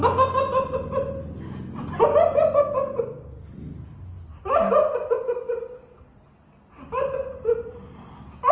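Women laughing hard in about five separate bursts, each falling in pitch, with short quieter gaps between.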